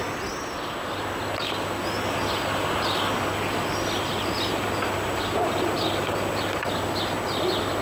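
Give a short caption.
Small birds chirping in many short, high, falling calls over a steady outdoor background, with two sharp clicks.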